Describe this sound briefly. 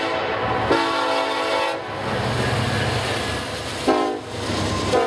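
Norfolk Southern diesel freight locomotive's air horn sounding four blasts, the third short and the last the longest, the grade-crossing signal, as the lead units pass. Under it runs the steady rumble of the diesel engines and the wheels on the rails.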